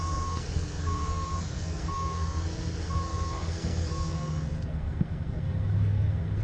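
Vehicle reversing alarm beeping about once a second, each beep a steady mid-pitched tone about half a second long, over a low engine rumble. The beeping stops about four and a half seconds in.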